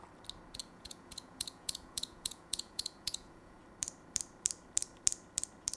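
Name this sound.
keyboard switch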